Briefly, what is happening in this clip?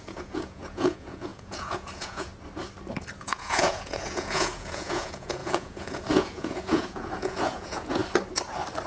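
Chunks of flavoured soft foam ice being bitten and chewed: a steady run of soft, crackly crunches.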